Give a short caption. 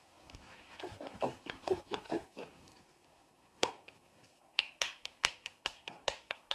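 Corn masa being patted out by hand into a tortilla.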